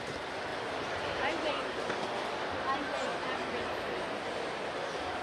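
Steady background hubbub of a crowded public venue: a continuous noise with faint, distant voices in it.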